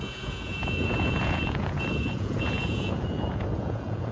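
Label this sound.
traffic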